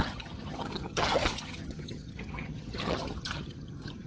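Water splashing and sloshing around a wader's legs in shallow water, in a few surges with each leg movement: at the start, about a second in, and again about three seconds in.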